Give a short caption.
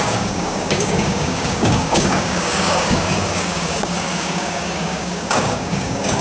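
Steady hum of an Üstra Stadtbahn light-rail car heard from inside, with several sharp clicks and knocks spread through it.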